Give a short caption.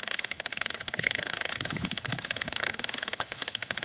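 Battery-powered toy dump truck driving over dry grass and stubble, its small electric motor and plastic gears whirring with a rapid, even clicking.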